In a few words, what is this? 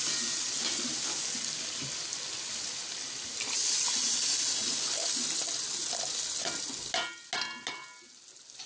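frying food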